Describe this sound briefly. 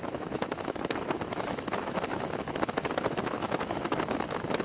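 Motorcycle riding at speed, its engine under a steady rush of wind on the microphone.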